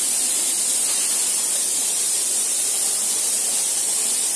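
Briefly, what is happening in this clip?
Steady, loud hiss of steam escaping from a steam locomotive standing in steam.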